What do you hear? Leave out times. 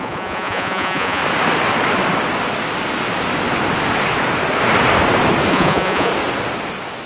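Surf breaking on a sandy beach.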